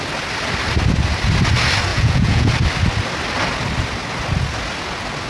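Heavy rain hissing steadily in strong wind, with gusts buffeting the microphone as low rumbles, strongest in the first half.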